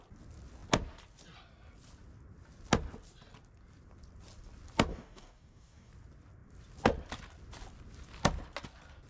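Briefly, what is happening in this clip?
Firewood being split with an axe: a long series of sharp chops and thunks, irregularly spaced, with the wood cracking apart.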